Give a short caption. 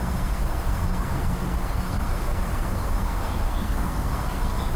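Steady low outdoor background noise with faint bird calls now and then.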